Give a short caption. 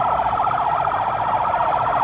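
Several vehicle sirens sounding at once, overlapping fast warbling yelps and slower rising and falling wails.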